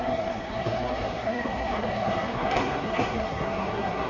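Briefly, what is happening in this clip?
JR Kyushu 813 series electric multiple unit running into a station platform, its rumble growing as it nears.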